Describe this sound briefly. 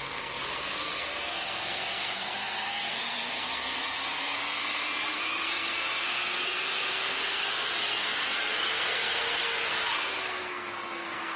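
A 2016 Ford Mustang GT's 5.0-litre V8 running at full throttle on a chassis dyno, the rear tyre driving the rollers.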